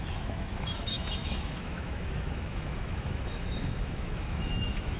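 Steady city road traffic noise, with a few faint, brief high tones heard now and then above it.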